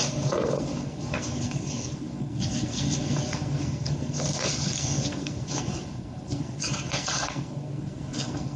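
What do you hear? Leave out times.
Pages of an old bound magazine volume being turned by white-gloved hands: soft paper rustling and sliding, with a few sharp clicks and taps.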